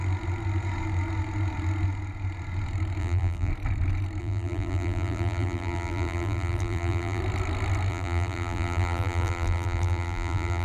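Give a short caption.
Wind buffeting the microphone of a bike-mounted camera, over the rumble of knobby mountain-bike tyres rolling on asphalt at speed. A faint hum rises and falls in pitch now and then as the speed changes.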